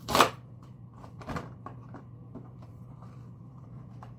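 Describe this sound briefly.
Stiff plastic blister packaging of a dog toothbrush kit crackling and clicking as it is pried open by hand, in scattered sharp cracks.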